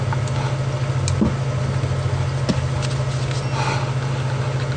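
Small steel rifle parts being handled at the bench: one sharp metallic click about one and a half seconds in and a softer one a little later, over a steady low hum. Near the end comes a short faint hiss of aerosol lubricant sprayed onto the rifle's bolt.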